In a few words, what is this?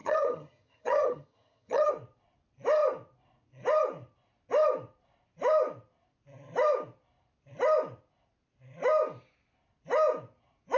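dog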